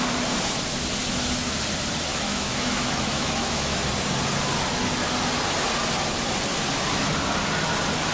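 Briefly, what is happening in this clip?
Steady rushing hiss of water spraying and falling from water-play features, a loud even wash of noise.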